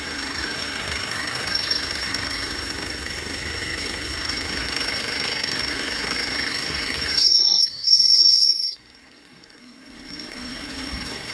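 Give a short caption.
Jensen Model 65 toy steam engine running on live steam, a fast steady mechanical chatter with steam hiss.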